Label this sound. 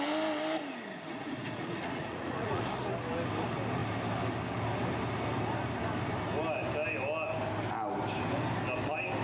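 diesel truck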